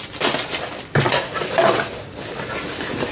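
Plastic packets of soft-plastic fishing lures rustling and clattering as they are tossed by hand into a cardboard box, with the loudest knock about one and a half seconds in. Near the end the box's cardboard flaps are folded shut.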